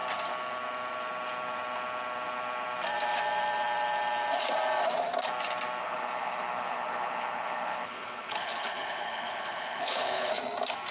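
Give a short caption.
Sony 10-disc CD changer mechanism running with its cover off: small motors whirring and gears clicking as it shifts discs and spins one up. It goes in several runs with short pauses.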